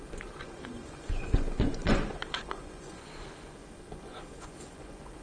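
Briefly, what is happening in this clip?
Coffee dosing funnel and ground adapter being handled.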